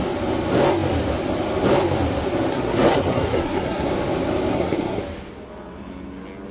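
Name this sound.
motorcycle engine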